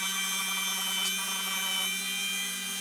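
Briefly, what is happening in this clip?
Bench grinder fitted with a cotton buffing wheel, running steadily while a forged steel blade is held against it and polished with fine compound.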